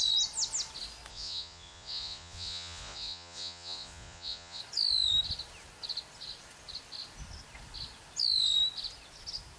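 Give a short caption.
Tree swallows calling.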